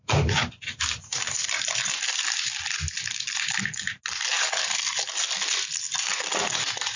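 Foil wrapper of a 2018 Stadium Club baseball card pack crinkling and tearing as it is ripped open, with a short break about halfway through.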